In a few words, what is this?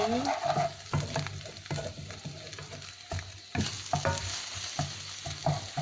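frying pan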